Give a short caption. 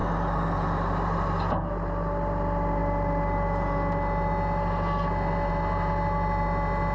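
Excavator's diesel engine running steadily while the bucket digs into soil, with a thin whine over the engine.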